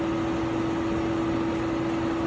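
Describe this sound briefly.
Steady hum of running laboratory equipment: one low tone with fainter overtones over a soft hiss, at an even level. A few faint light clicks sound over it.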